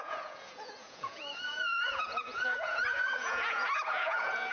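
A pack of sled dogs barking and yipping, then from about a second in a chorus of long, high whines and howls held over one another. The dogs are worked up by the food coming out at feeding time.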